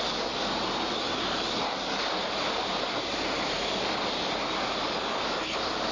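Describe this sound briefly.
High-pressure car-wash wand spraying water onto a dirt bike: a loud, steady hiss of spray.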